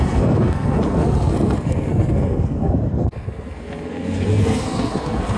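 A Honda Accord's turbocharged 1.5-litre four-cylinder, fitted with an AEM cold air intake, driving past under throttle, heard through heavy wind noise on the microphone. The level drops suddenly about halfway through, then the engine note rises and grows louder as the car passes close by.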